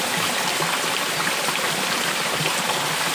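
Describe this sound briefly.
Steady running water, a small stream trickling over rocks, with nothing else standing out.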